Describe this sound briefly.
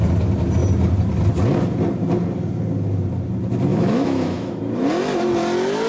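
Chevrolet race truck's naturally aspirated engine running steadily as the truck rolls around.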